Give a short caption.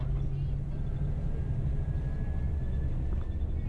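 Cabin noise inside a moving coach: a loud, steady low engine drone and road rumble, the engine's hum shifting a little in pitch.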